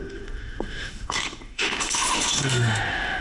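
Rusty scrap steel parts clinking and scraping against each other as they are picked up and shifted by hand in a scrap pile. A few separate sharp clinks come first, then a denser clatter of clinks about one and a half seconds in.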